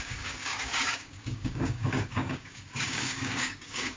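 Kitchen handling noises: a short rustle, then scattered light knocks and taps, with a somewhat louder knock near the end.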